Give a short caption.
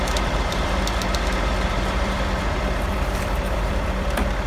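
Heavy truck's diesel engine running steadily, with a few faint clicks.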